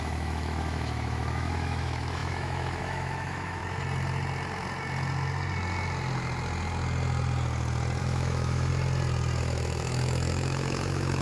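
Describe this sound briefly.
Mahindra diesel tractor engine running steadily while pulling a cultivator through dry soil, its note wavering a little as the load changes.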